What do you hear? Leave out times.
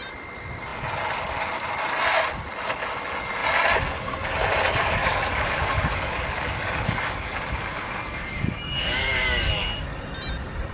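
1:16 scale radio-controlled M32 Sherman recovery tank working its crane boom and driving. A steady high-pitched whine starts and stops several times over a continuous low running noise.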